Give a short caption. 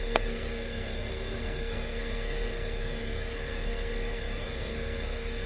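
Steady whirring hum of small electric motors on a model railway layout, holding several fixed tones. Two faint clicks and a short soft thump break it.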